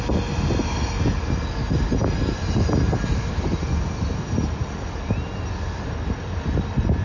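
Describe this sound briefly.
Low rumble of a freight train led by a diesel locomotive, heard through an open car window.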